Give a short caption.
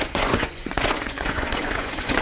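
Carbon full-suspension mountain bike (Canyon Spectral 29 CF 9) ridden fast down a dirt trail: tyres rolling over dirt and roots with many quick clatters and rattles from the bike over bumps, and a steady low wind rumble on the helmet or chest camera's microphone.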